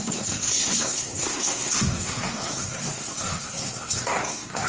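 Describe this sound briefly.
Young Chihuahua puppies scuffling and play-wrestling, their paws scrabbling on the floor.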